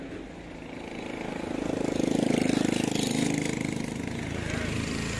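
A motor vehicle's engine running close by, growing louder to a peak about two and a half seconds in and then fading, as it passes or moves off.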